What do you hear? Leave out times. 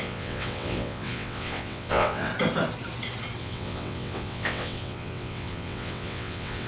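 Cooking utensils clinking and scraping against a metal pot and frying pan, with a handful of sharp knocks.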